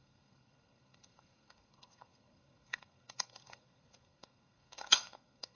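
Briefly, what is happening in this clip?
Plastic 2x2x1 puzzle cube being turned and handled: scattered sharp clicks and clacks of its layers flipping.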